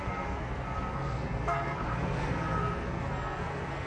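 Cars driving slowly past in a line with engines running, a steady low traffic rumble, overlaid with a few short high-pitched toots and one sharp click just under two seconds in.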